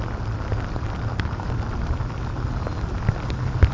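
Steady rain falling, an even patter with scattered sharp drips of single drops.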